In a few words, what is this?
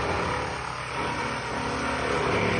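power tool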